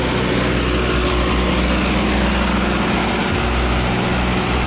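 Sonalika DI-750 III tractor's diesel engine running steadily under heavy load as it pulls a sand-laden trolley out of soft sand where it had been stuck.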